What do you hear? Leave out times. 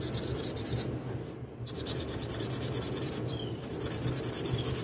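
Marker scribbling quickly back and forth on a paper card, colouring in squares.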